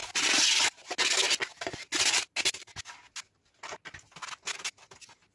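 Hand rubbing and scraping over thin plywood during clean-up of the scroll-sawn pieces: a run of short, dry strokes, the loudest about half a second in, then lighter, sparser scrapes.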